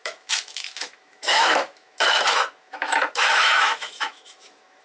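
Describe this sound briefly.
Glass jars and plastic-lidded canisters being set down and slid across a cabinet shelf.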